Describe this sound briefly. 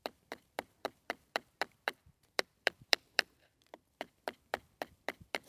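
Small Condor Mini Bushlore bushcraft knife chopping into the base of an upright wooden stake in quick, light strokes.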